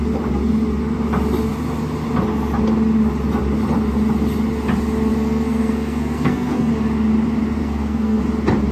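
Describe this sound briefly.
JCB 205 NXT tracked excavator's diesel engine running steadily as it digs soil, with a few sharp knocks scattered through as the bucket and arm work.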